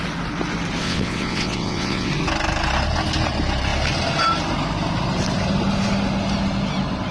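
Flatbed tow truck's engine running steadily as the truck moves across rough ground. A single brief, sharp sound about four seconds in.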